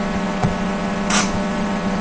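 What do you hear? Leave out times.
Steady electrical hum in the recording, one strong low tone with a ladder of evenly spaced overtones, unchanging throughout.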